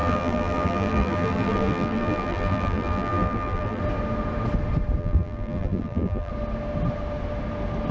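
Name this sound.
train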